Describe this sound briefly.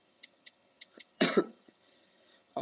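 A person coughing.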